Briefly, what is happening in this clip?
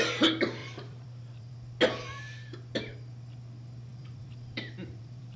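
A man coughing in several fits.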